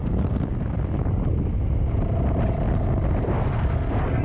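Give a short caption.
450-class dirt bike's single-cylinder four-stroke engine running steadily while riding, with wind buffeting the helmet-mounted microphone.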